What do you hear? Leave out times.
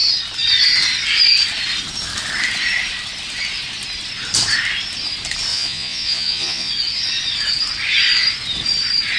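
A large flock of young coturnix quail chirping, a dense, continuous chorus of many overlapping high calls.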